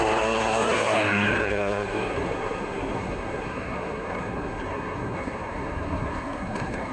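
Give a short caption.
Steady wind and rolling noise of a bicycle riding a paved bike path.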